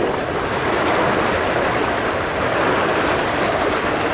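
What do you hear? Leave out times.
Floodwater rushing and churning.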